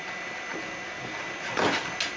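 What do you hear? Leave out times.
Circuit boards and wiring of a disassembled Kenwood amplifier being handled and shifted on a table: scattered light clicks and knocks.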